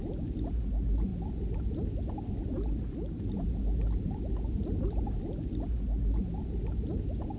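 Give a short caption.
Underwater ambience: steady low bubbling and gurgling of water over a deep rumble, unchanging throughout.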